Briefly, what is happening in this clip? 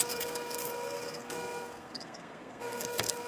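Foil tape being peeled and crumpled off a glass jar: scattered crackles and rustles.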